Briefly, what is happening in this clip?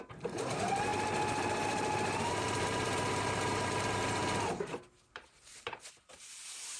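Electric sewing machine stitching a seam.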